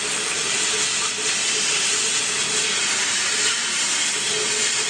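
CO2 laser cutting machine running as it cuts a 3 mm sponge sheet: a steady, even hiss, with a faint hum under it.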